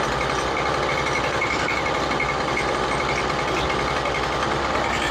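Toro string trimmer's small two-stroke engine running steadily on the bench while its carburetor's rich–lean mixture screw is turned to tune it.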